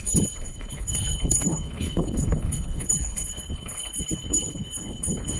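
A pair of bullocks drawing a wooden-yoked harrow across dry tilled soil: hooves treading and the yoke and implement knocking and clinking in an uneven run of small clicks, over a low rumble of soil and wind.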